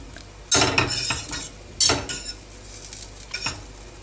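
Wire whisk clinking and scraping against a stainless steel saucepan while stirring butter melting in oil. There are two sharp clinks, the first under a second in and the second at about two seconds, and a lighter one later.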